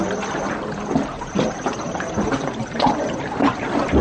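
Paddle strokes in calm water from an inflatable sea canoe: several short splashes with water trickling and dripping in between.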